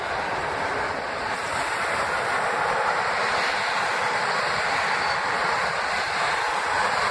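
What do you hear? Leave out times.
Freight train of flat wagons loaded with concrete sleepers and rails rolling past, a steady noise of wheels on rails.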